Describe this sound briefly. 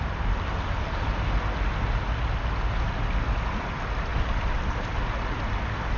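Wind buffeting the microphone.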